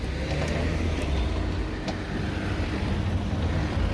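Steady low rumble of road traffic at a level crossing, with a few light clicks in the first two seconds.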